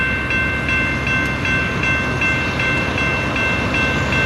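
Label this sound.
crossing bell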